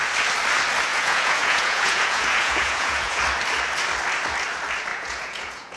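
Audience applauding: a full round of clapping that starts at once and dies away near the end.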